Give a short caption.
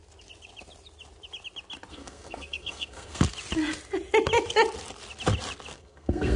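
Young chicks, 17 to 18 days old, peeping in quick runs of short high notes.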